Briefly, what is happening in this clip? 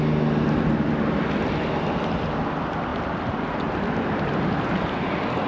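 Steady wind and small waves washing against shoreline rocks.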